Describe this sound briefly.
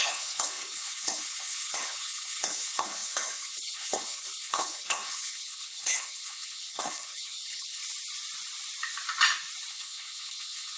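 Shallots and tomatoes sizzling in sesame oil in a metal kadai.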